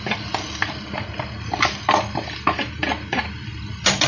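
Raw rice tipped from a plastic bowl into a kadai of frying vegetables, then turned with a spatula against the pan: irregular clicks, taps and scrapes.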